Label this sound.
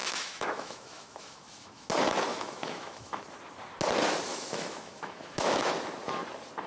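fireworks cake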